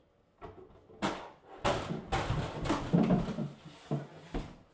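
Heavy sheet-metal inverter cabinet knocking and scraping against its steel wall-mount bracket and the wall as it is lifted, with a series of loud clunks and knocks from about a second in.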